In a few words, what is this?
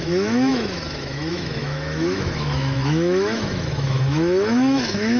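snowmobile engine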